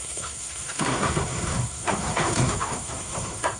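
Wire deep-fryer basket clattering and knocking against a metal sheet pan and cooling rack as fried crawfish tails are shaken out. The rattling starts about a second in, with one sharp knock near the middle.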